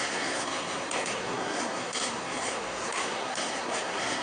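Metal knitting needles clicking against each other as stitches are knitted plain, a few sharp light clicks roughly once a second.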